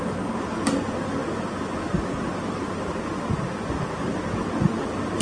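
Steady fan noise fills the room, with a light clink about half a second in from the glass curry bowl being handled and a few soft low knocks later.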